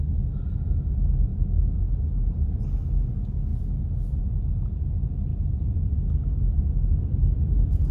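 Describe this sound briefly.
Steady low rumble of a moving car heard from inside the cabin: engine and snow tires on wet, freezing road. A few brief faint hisses come and go over it.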